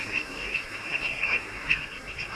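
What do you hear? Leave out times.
A large flock of coastal birds calling, a dense babble of short overlapping calls, fading out gradually.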